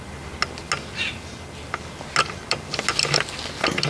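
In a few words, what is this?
animal movement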